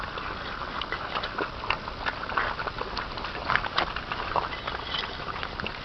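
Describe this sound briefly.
Puppies eating soft food from bowls: faint, irregular wet lapping and smacking with many small clicks.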